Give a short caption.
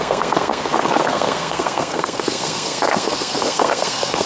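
Wind noise and road noise on the microphone of a camera riding on a moving road bicycle, full of crackles and clicks. The sound changes abruptly several times as short clips follow one another.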